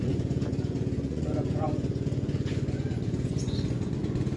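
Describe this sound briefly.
A small engine running steadily at an even speed.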